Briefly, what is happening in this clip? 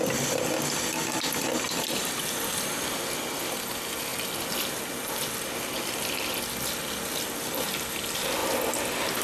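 Kitchen faucet running, its pull-down spray head watering a potted plant in a stainless steel sink: a steady wash of water.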